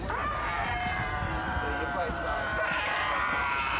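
Several people yelling and hollering in long, drawn-out shouts that overlap one another, over a low wind rumble on the microphone.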